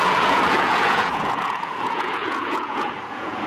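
Boeing T-7A Red Hawk's single GE F404 turbofan jet engine as the trainer makes a high-speed low pass: a loud, steady jet rush whose tone drops a little about halfway through as it goes by.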